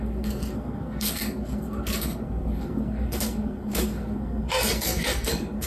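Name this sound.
kitchen utensils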